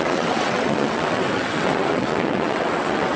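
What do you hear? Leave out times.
Sea surf breaking and washing over shore rocks: a continuous rushing wash that swells as each wave breaks and eases as it drains back.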